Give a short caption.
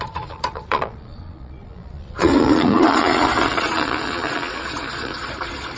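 American Standard Cadet pressure-assisted toilet flushing.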